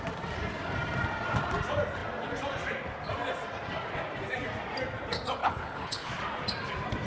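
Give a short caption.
Sports-hall din: overlapping chatter of many people, with scattered sharp knocks and thuds on the wooden floor, echoing in a large hall.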